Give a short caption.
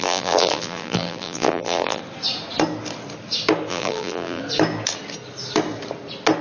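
Meat cleaver chopping pork ribs through the bone on a wooden cutting board.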